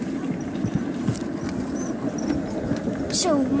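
Summer toboggan sled being hauled uphill by its tow lift along the steel track trough: a steady rumbling rattle of the wheels running in the metal channel, with a few sharp clicks.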